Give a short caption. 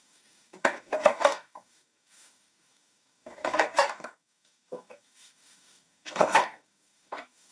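Large steel outside micrometers being set one after another into the slots of a wooden micrometer case, each one a short clatter of metal knocking against wood, about six in all.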